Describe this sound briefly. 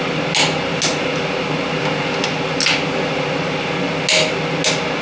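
Click-type torque wrench breaking with sharp single clicks as the water pump bolts on a Chrysler 383 big-block come up to 30 foot-pounds.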